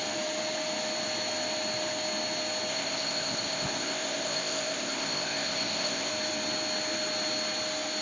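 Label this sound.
vacuum cleaner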